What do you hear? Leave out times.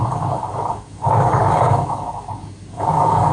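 Plastic wheels of a toy carriage rolling on a tabletop.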